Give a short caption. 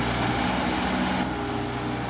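2006 Eurocomach 3-tonne mini excavator's diesel engine running steadily while the machine slews and works its hydraulics.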